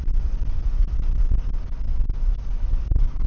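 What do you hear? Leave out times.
Strong wind buffeting the microphone: a loud, continuous low rumble with constant crackling dropouts.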